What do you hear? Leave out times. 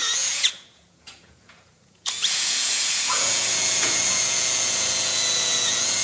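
Electric power tool working wood, running in several separate bursts with abrupt stops between them. Its high whine slides down in pitch at times as the motor takes load.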